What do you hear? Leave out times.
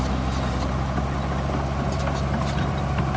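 Shantui crawler bulldozer's diesel engine running steadily under load as it pushes soil.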